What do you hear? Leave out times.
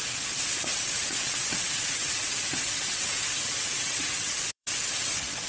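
Shrimp sizzling as they brown in hot grease in a stainless steel pan: a steady frying hiss, with scattered light clicks of metal tongs against the pan as they are turned.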